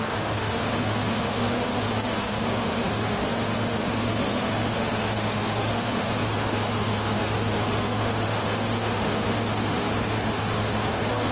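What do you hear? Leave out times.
Chain flail delimber running under load: the machine's heavy engine drones steadily while the spinning drums of heavy chains flail the limbs and bark off tree stems being fed through, with a constant hiss and rattle of debris.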